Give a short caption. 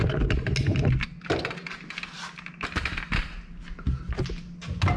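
Irregular metal clinks, knocks and scrapes as a ball joint separator tool is handled and fitted up under a truck's front suspension, with a faint steady low hum behind.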